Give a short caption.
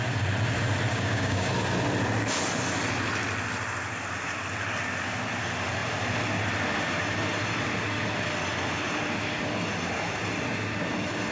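A diesel-hauled express passenger train running through the station without stopping.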